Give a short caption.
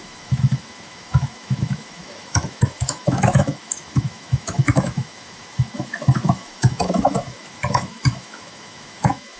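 Typing on a computer keyboard: irregular runs of keystrokes with a couple of short pauses.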